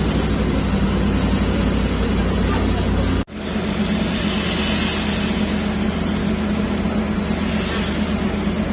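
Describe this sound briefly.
Steady drone of a fire engine's motor and pump running.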